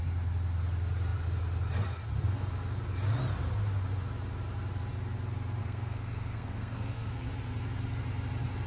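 GM Performance crate 350 small-block V8 idling on its carburetor while it warms up after a cold start. The engine note wavers briefly about two and three seconds in as the carburetor is worked by hand.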